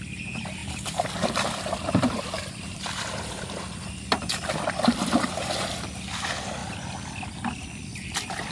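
Water poured from a plastic bucket into a field rat's burrow, sloshing and gurgling with irregular splashes, to flood the rat out of its hole.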